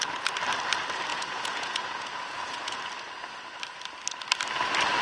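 Rain on a camera filming from a scooter: a steady hiss with scattered sharp ticks of drops striking the camera, and a faint steady whine underneath.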